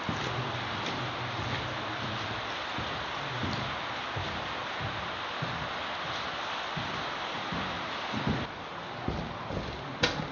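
Steady rushing hiss of rainwater running along a drainage tunnel, with a few faint footfalls on the wet floor. The hiss drops away abruptly near the end.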